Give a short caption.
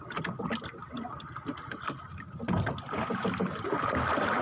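Irregular knocks, clicks and rustling from handling a fishing handline and gear in a small boat, with a faint steady high tone underneath.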